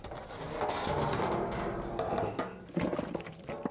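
Raw chicken wings being tipped into a large metal pan: a dense clatter of many small impacts and slaps, starting about a second in and thinning out near the end.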